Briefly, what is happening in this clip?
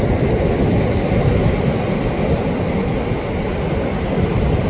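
Ocean surf: small waves breaking and washing up a sandy beach in a steady rush, with wind rumbling on the microphone.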